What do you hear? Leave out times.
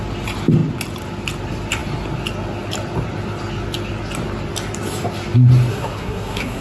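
Close-up chewing and crunching of crispy fried chicken legs coated in starch, with many small sharp crunches over a steady low hum.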